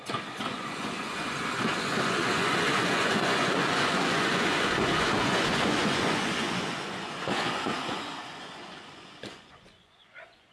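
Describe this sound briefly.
A train passing by on a preserved railway, its wheels clicking over the rail joints.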